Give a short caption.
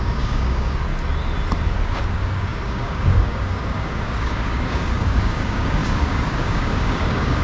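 Outdoor street ambience.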